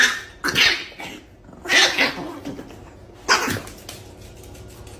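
Four short, harsh bursts of sound from a pet, each well under half a second, spread over the first three and a half seconds.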